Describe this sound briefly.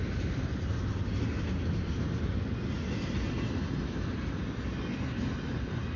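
Loaded double-stack intermodal well cars of a freight train rolling past close by: a loud, steady rumble of steel wheels on the rails.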